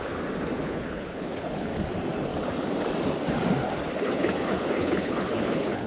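Sea waves breaking and washing over a rocky shoreline in choppy water, with wind buffeting the microphone.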